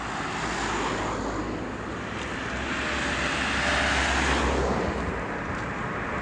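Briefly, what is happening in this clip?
Road traffic noise.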